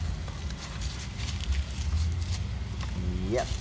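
Steady low outdoor rumble with a few faint clicks, and a man's short spoken question near the end.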